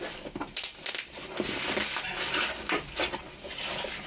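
Bubble wrap crinkling and rustling with irregular crackles as it is handled and pulled off a cardboard parcel.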